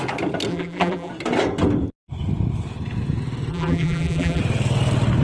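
Metal chains and a steel pulling rig clattering and knocking as they are handled on a pickup's wooden bed. After a short break, an engine runs steadily at idle.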